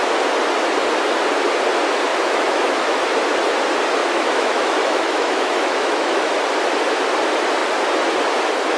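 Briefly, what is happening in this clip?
Steady FM radio static: the hiss of a handheld VHF receiver with no signal on the ISS downlink frequency.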